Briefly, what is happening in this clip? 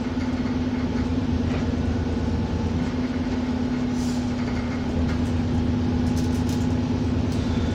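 Alexander Dennis Enviro400 double-decker bus heard from inside, pulling hard with its engine thrashing and a squeal that rises steadily in pitch.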